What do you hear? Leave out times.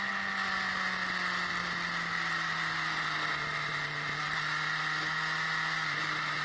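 Motorcycle engine running at speed under a steady rush of wind.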